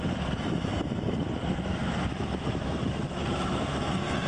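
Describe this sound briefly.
Daewoo Solar 55V midi excavator's diesel engine running while the boom and arm are worked.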